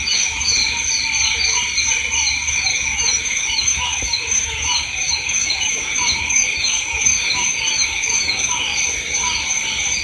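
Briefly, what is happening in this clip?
Chorus of frogs and insects calling after rain: a steady high-pitched ringing and rapid pulsing trills, with many short overlapping lower calls repeating throughout.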